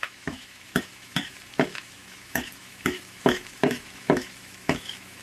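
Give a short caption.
Butter sizzling in a metal pan as a spoon bastes two beef tenderloin steaks.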